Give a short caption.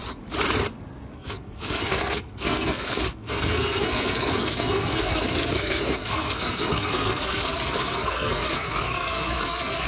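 SHAWTY S0006 cordless drill/driver boring through a wooden block.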